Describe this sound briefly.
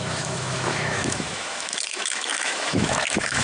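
An egg cracked over a glass bowl.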